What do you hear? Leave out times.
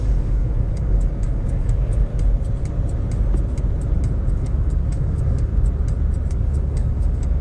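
Car driving along with a steady low road and engine rumble, and a faint fast ticking repeating evenly through most of it.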